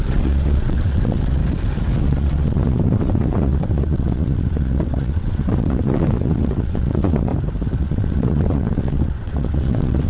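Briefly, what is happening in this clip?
Wind buffeting the microphone: a loud, gusty low rumble that swells and dips irregularly.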